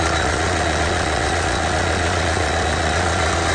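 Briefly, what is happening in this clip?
Renault Kangoo's 1.5 dCi K9K four-cylinder common-rail diesel idling steadily with an even diesel clatter. Its Delphi injectors have just been repaired, and the idle runs smoothly without the revs hunting.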